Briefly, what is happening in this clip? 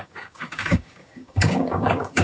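Hand-cranked die-cutting and embossing machine pressing a plate stack with a 3D embossing folder through its rollers.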